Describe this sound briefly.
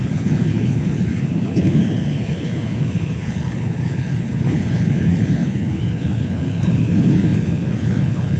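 Electric hair clippers running with a steady buzz as they cut hair.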